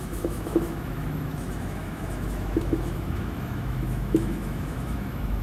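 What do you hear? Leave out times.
Marker pen writing on a whiteboard: faint scratchy strokes with a handful of light taps as the pen touches down, over a steady low hum.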